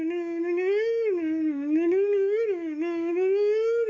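A single sustained humming tone that wavers slowly up and down in pitch without a break.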